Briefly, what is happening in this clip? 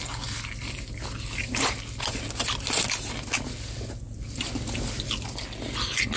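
A person biting into and chewing a crunchy breaded fried chicken wing.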